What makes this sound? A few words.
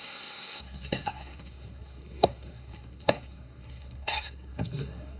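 frying food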